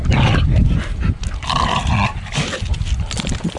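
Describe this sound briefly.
Sounds of shar-pei dogs moving about close to the microphone.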